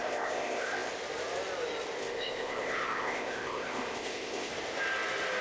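Recorded cattle moos from a Lionel Vision Line livestock car's onboard sound system, several calls in a row, over the steady running noise of an O-gauge model train rolling on three-rail track.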